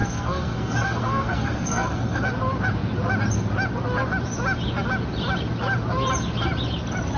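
A flock of geese honking, many short calls overlapping, several a second, without a break.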